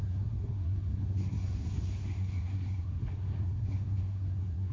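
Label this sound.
pickup engine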